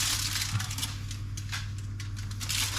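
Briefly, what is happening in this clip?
Aluminium foil crinkling and crackling in uneven bursts as a raw suckling pig is pushed and tucked on a foil-lined baking tray, over a steady low hum.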